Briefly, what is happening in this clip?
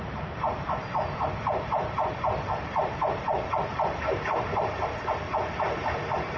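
A Renfe class 465 Civia electric commuter train approaching, heard as a run of short clicks, often in pairs, that grow louder and more frequent as it nears, over a low steady background.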